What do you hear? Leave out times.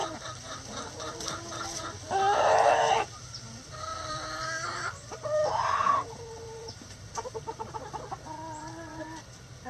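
Chickens in a mixed flock of hens and roosters clucking and squawking in short, separate calls.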